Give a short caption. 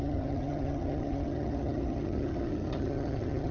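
The three-cylinder diesel engine of a John Deere 1025R compact tractor running steadily.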